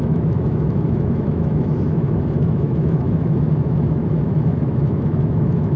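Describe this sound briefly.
Airbus A350-900 cabin noise in flight: a steady low drone of airflow and engines, unchanging throughout.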